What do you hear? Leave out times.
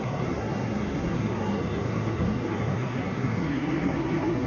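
'Double Dollar Special' wheat thresher running steadily while threshing wheat: a loud, even mechanical din of the drum, fans and sieves that does not break, with grain and straw passing through the machine.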